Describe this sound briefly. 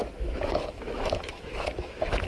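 Irregular clicks and knocks of a soldier's rifle and gear, with footsteps on dirt, as he moves in kit along a building wall.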